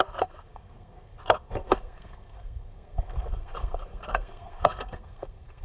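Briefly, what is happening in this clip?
Men wading through shallow muddy water: sloshing steps and splashes, with voices calling.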